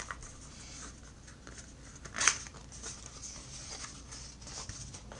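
A stiff black cardboard card is handled and folded open: papery rustling and sliding, with one sharper scrape about two seconds in.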